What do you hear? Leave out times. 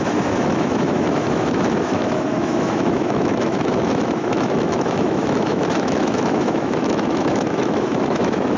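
Tram in motion, heard from inside: the steady running noise of its steel wheels on the rails.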